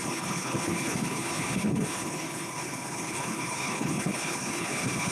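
Coast Guard MH-60 Jayhawk helicopter's turbine running on the ground during its pre-flight: a steady rushing noise with a thin held whine. A few short low thumps break through, loudest about one and a half seconds in.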